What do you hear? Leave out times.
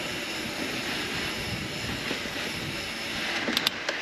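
Mountain bike riding along a dirt trail: steady rush of wind on the microphone and tyre noise.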